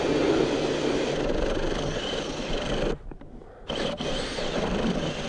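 Cordless drill turning a steel ice auger, grinding steadily as it bores a hole through thick lake ice. It breaks off briefly about two and a half seconds in, then starts again.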